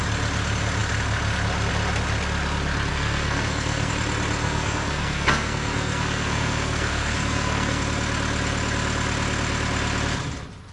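TimberKing 2000 sawmill's engine running steadily while its hydraulics lift and position a squared pine cant on the bed, with one sharp click midway. Near the end the sound drops abruptly to a much quieter low idle as the hydraulic load comes off.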